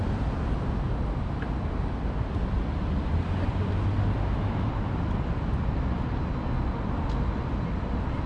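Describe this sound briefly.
Steady city traffic noise at a busy intersection: cars and taxis driving through, with a continuous low rumble.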